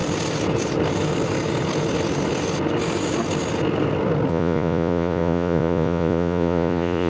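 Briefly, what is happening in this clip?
Wood lathe running while a hand-held gouge cuts away the tenon of a spinning walnut blank. The cutting hiss comes and goes in repeated passes over the lathe's steady hum.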